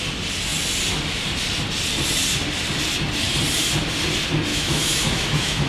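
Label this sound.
steam locomotive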